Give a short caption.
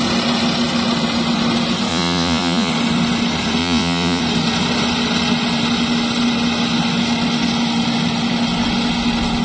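Yanmar combine harvester running steadily while harvesting, its diesel engine giving a constant drone over the clatter of the machine.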